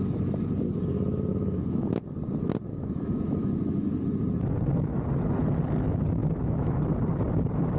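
Motorcycle engines running at a low steady pace, with two sharp clicks about one and a half and two and a half seconds in. From about halfway the sound gets louder as a Yamaha MT-07's parallel-twin engine runs under way, with wind rushing over the microphone.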